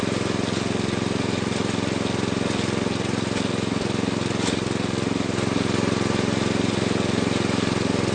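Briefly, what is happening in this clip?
Riding lawn mower engine running steadily as the mower drives along, heard close up from its hood, with a few sharp clicks scattered through.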